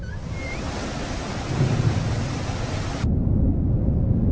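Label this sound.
rumble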